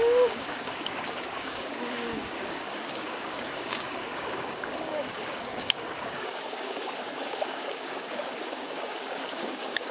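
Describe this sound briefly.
A rocky stream running steadily, a constant rush of water.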